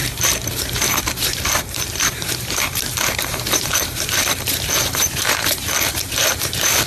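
Gloved hands unscrewing the rusty, stuck threaded gear housing of a 1980s Rodac air drill: faint, irregular crackles and clicks of the rusted threads turning and the rubber gloves gripping the metal.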